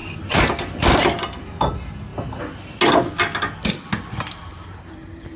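Loud metallic clanks and knocks of a wrench, socket extension and bolt, worked against the truck's front suspension while the front hub assembly's mounting bolts are removed. Two heavy knocks come near the start, then a quicker cluster of clinks and knocks past the middle.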